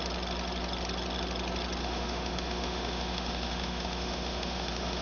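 A steady mechanical hum with a constant hiss over it.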